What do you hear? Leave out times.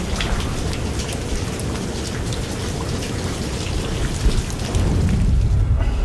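Steady rain falling, a dense patter of drops on surfaces.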